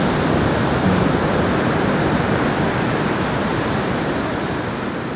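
Steady wash of ocean surf, fading out near the end.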